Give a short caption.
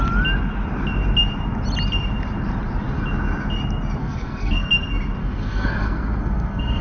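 Birds calling.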